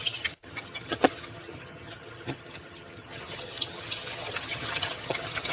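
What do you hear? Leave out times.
Breaded chicken drumsticks deep-frying in hot oil, a dense crackling sizzle.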